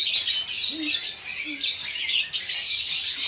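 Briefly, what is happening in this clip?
A dense, continuous chorus of many caged birds chirping and twittering all at once, high-pitched.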